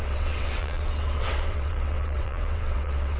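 A steady low hum, with a brief rush of hissing noise that swells and fades about one and a half seconds in.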